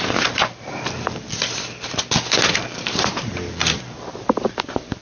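Paper rustling and crinkling with scattered sharp clicks as pages of a sketchbook are handled close to the microphone, dying away near the end.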